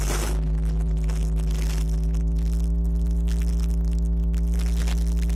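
XCMG 160-ton mobile crane's diesel engine running steadily at low revs, heard from inside the operator's cab as an even, low hum.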